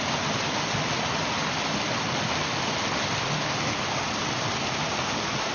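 Mountain stream rushing and splashing between boulders: a steady, even rush of water.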